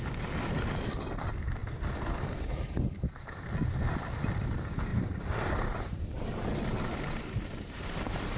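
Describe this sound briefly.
Wind buffeting the microphone while skiing downhill, mixed with the hiss of skis sliding on snow.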